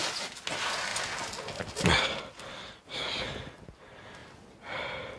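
A man breathing hard in ragged, gasping breaths, several in a row, growing quieter toward the end.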